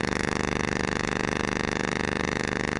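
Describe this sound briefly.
AC TIG welding arc on aluminium at 230 amps from a 2.4 mm purple E3 tungsten electrode, burning steadily with the torch held in one spot: a steady buzz made of many even tones.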